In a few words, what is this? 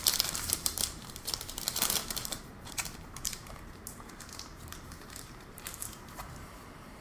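plastic sleeve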